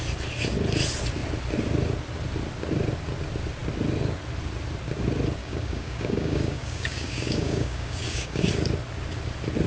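Domestic cat purring, faint and steady, pulsing about twice a second.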